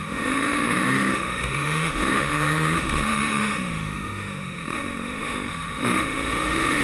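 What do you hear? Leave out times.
Dirt bike engine under way on a trail, its revs rising and falling over and over as the throttle is opened and closed through the gears.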